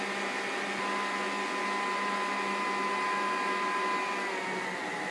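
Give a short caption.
Kenwood Chef A901 food mixer's motor running on its switch-on test after a blown X2 mains capacitor was replaced.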